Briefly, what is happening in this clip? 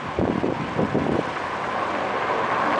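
Street traffic noise: vehicles pass close by in three swells of noise that rise and fade.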